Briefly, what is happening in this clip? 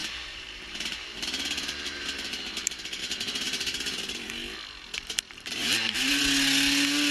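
Dirt bike engine being ridden on a trail, its pitch rising and falling again and again as the throttle opens and closes, with a couple of brief drops and a short held note late on. Occasional knocks ring out over the engine.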